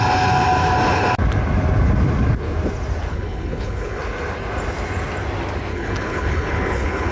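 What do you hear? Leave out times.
Electric tram passing close by.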